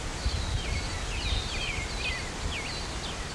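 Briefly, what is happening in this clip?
Countryside ambience: several birds calling with short chirps and downward-sweeping whistles over a gusty low rumble of wind.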